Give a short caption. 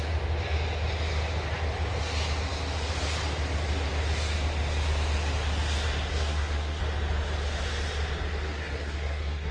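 Class 66 diesel locomotive hauling a railhead treatment train past, its two-stroke V12 engine making a steady low hum under wheel and rail noise.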